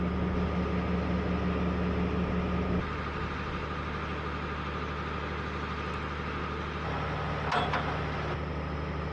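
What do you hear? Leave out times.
An M142 HIMARS launcher truck's diesel engine idling steadily.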